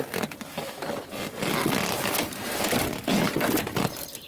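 Irregular rustling and scraping, with a few sharper knocks, from a hand working a station-wagon fold-down seat's vinyl upholstery and hinge mechanism.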